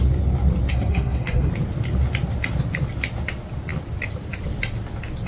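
A cat licking puree from a Churu treat tube: a quick run of small wet tongue clicks, about two or three a second, over a low steady rumble.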